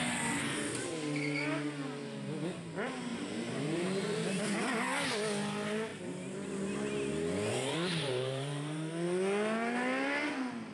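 Sport motorcycle engines revving hard up and down, with repeated rising whines that drop off sharply. One bike passes close by about five seconds in.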